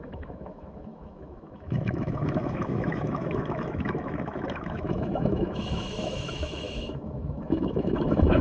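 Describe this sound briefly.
Scuba diver breathing through a regulator underwater.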